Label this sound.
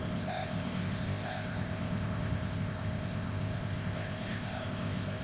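telehandler engine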